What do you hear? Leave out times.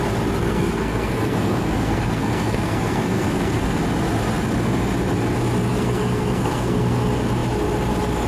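Cessna 172S in cruise descent, its four-cylinder Lycoming engine and propeller running steadily, heard from inside the cabin as an even drone with rushing air.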